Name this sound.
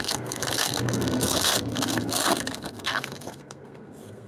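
foil wrapper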